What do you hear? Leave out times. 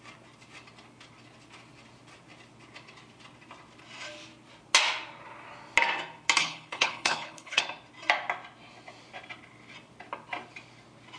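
A hand wrench clinking and scraping against the bolts and metal blower housing of an old oil burner as the bolts are worked loose.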